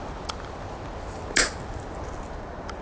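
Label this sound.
servo tab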